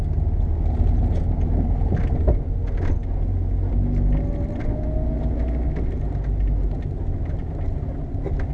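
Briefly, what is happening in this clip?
Nissan 240SX driving, heard from inside the cabin: a steady low engine and exhaust drone through its Top Speed catback with silencer, over road noise. A few sharp knocks come through during the drive.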